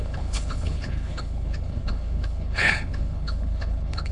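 Steady low hum inside a car's cabin with the engine running, and faint regular ticking about three times a second. A short breath comes just under three seconds in.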